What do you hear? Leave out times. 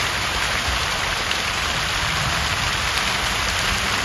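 Pond fountain's jet of water falling back onto the pond surface, a steady hiss of splashing water.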